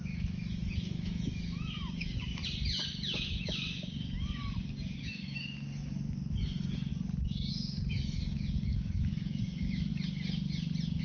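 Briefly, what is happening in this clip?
Scattered short animal chirps, some rising and falling quickly in pitch, over a steady low hum.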